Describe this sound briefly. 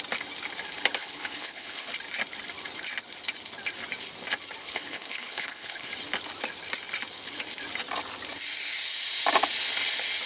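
Glutinous rice and Chinese sausage sizzling in a wok while a metal spatula scrapes and tosses it, with frequent clicks and scrapes of the spatula on the pan.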